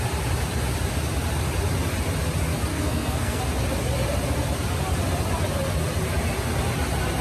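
Steady rushing noise of water pouring off a water slide's run-out into an indoor pool, heavy in the low end and unbroken throughout, with faint distant voices in the hall.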